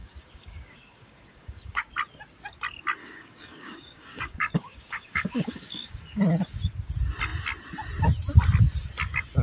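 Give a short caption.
Campbell ducks foraging in grass: many short clicks of bills pecking and dabbling at the ground.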